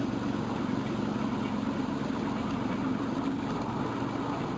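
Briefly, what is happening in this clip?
Ride-on miniature train running along the track: a steady mechanical drone from the locomotive, with its cars' wheels rolling over the rails.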